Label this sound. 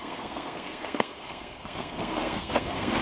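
snowboard wind noise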